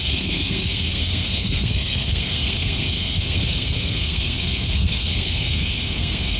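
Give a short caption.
Steady outdoor ambience: a continuous high-pitched hiss with a fine pulsing texture over a low, fluctuating rumble.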